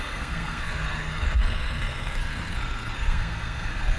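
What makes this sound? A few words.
traffic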